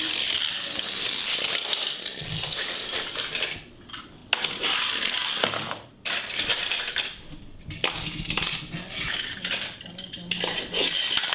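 Die-cast toy cars rolling over a laminate floor: a rattling whir of small wheels, with metallic clinks and clatter as the cars knock into one another.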